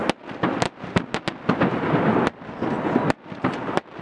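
Firecrackers packed into the Böögg, the snowman effigy on the burning bonfire, going off in a rapid, irregular string of sharp bangs.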